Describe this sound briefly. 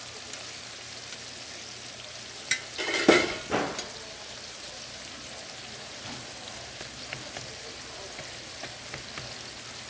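Tteokgalbi (minced-meat patties) sizzling in fat on a flat steel griddle: a steady frying hiss.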